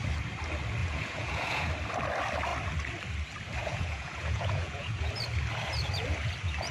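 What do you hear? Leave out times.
Outdoor ambience of wind rumbling on the microphone over a soft wash of pond water.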